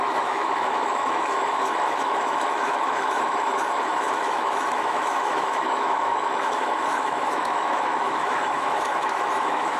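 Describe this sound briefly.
Electric countertop grain mill in a wooden housing, running steadily and grinding grain into flour.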